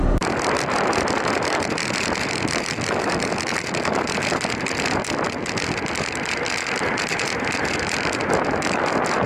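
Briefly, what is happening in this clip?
Wind and traffic noise heard through a camera mounted on a bicycle riding in city traffic.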